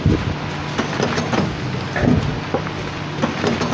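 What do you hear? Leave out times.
Automatic soap packing machine running: a steady low hum with irregular clicking and clatter from its moving parts and the wrapped soap bars.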